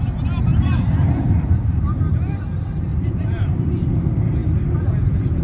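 Distant shouts and calls of football players on the pitch, over a steady low rumble.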